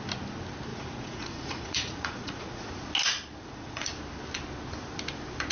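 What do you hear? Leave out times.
Handling noise: scattered light clicks and taps of a motorcycle clutch cable and its fittings as it is fed back into place on the engine.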